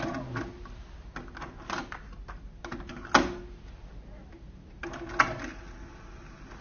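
Akai GX-7 cassette deck's transport buttons and mechanism clicking as it is operated: a string of small clicks, the cassette door opening with a sharp clunk about three seconds in and shutting with another clunk a couple of seconds later.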